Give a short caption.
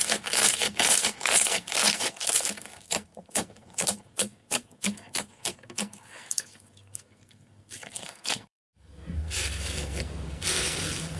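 Slime squeezed and pressed by hand: a rapid run of sharp wet clicks and pops as clear slime is kneaded.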